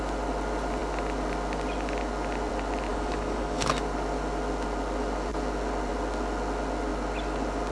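Steady hum and hiss with several fixed tones, with faint ticks in the first few seconds and one sharp click about four seconds in.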